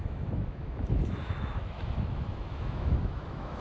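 Wind buffeting the microphone in a steady low rumble, with the wash of breaking surf behind it.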